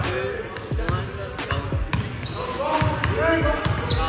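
A basketball bouncing repeatedly on a gym's hardwood floor, a short thud every half second to second, with voices chattering in the background.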